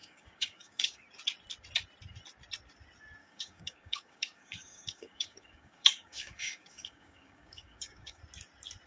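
Close-miked mouth sounds of a person eating rice and egg curry by hand: chewing with irregular wet clicks and lip smacks.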